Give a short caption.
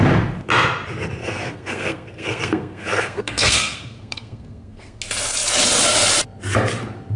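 Food being prepared in a kitchen with a bayonet knife. First comes a run of separate knife cuts and knocks on a wooden board.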